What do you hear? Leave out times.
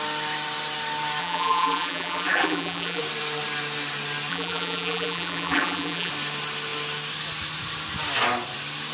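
A handheld power tool running steadily as rust is cleaned off a tricycle sidecar's steel frame, with a few sharper knocks or scrapes against the metal.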